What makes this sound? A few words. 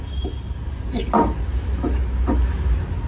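bottle cap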